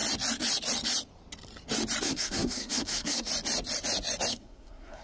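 Hand scraper scraping the wet crust and old blacking off a narrowboat's steel hull in quick strokes, about five a second. The scraping pauses briefly about a second in, then stops about a second before the end.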